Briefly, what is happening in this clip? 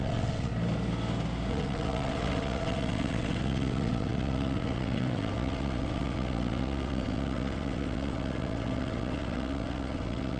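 Kioti CX2510 compact tractor's three-cylinder diesel engine running steadily at constant revs while the loader works gravel.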